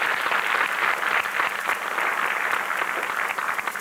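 A congregation applauding: a dense, steady round of clapping from many hands.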